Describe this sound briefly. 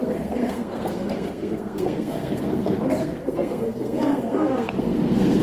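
Indistinct talking from several people.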